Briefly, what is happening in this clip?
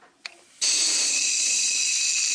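Compressed-air blow gun at 8–10 bar blasting into a freshly tapped spark plug hole in an aluminium cylinder head, blowing out the swarf.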